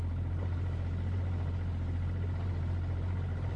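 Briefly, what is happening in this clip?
Small boat outboard motor starting after a short high beep.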